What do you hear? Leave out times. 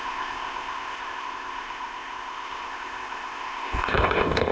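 Steady seaside noise of surf and wind, slowly swelling and easing.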